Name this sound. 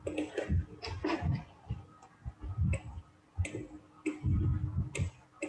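clicking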